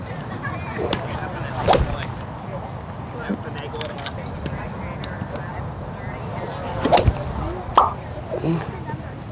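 Two sharp cracks of a golf club striking a ball, about one and a half seconds in and again about seven seconds in; the later one is the golfer's full swing with an 18-degree Callaway X Forged utility iron on a graphite shaft.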